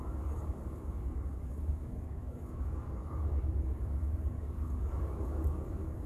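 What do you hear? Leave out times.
Steady muffled low rumble of pool water recorded underwater, with a faint steady hum through it.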